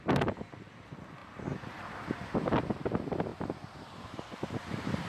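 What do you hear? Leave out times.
Road noise of a car driving along a highway.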